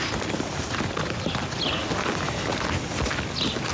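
Soft, irregular hoof steps of a donkey walking on dry dirt ground, with a few sharper knocks among them; the donkey is judged to be moving poorly on its left hind leg.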